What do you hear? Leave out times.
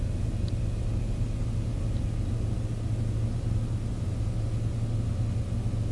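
A steady low hum with a few faint higher tones, unchanging throughout.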